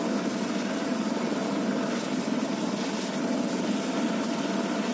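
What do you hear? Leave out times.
Eurocopter EC130 B4 helicopter running on the ground with its main rotor turning: a steady, loud turbine whine over the rotor's rushing noise, holding the same level throughout.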